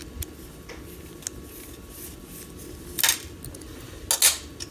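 Small screwdriver and screws being worked out of an N-scale model locomotive's metal frame: faint ticks and scrapes, then two brief, louder clatters of small metal parts about three and four and a half seconds in.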